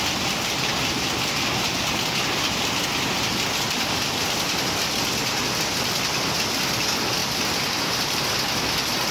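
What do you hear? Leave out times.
Power looms running: a loud, steady, dense mechanical noise that holds without a break.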